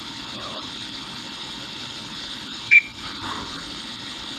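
CNC vertical milling machine running with a steady hum inside its enclosure, and a single short, high beep about three seconds in.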